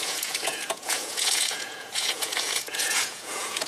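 Crinkly rustling with many small, irregular clicks as hands move a wiring harness with multimeter test leads pierced into it.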